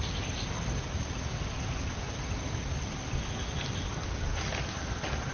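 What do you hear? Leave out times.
Steady high-pitched chorus of insects such as crickets.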